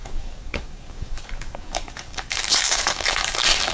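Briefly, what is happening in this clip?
Foil wrapper of an O-Pee-Chee Platinum hockey card pack being torn open and crinkled by hand. After a few light clicks.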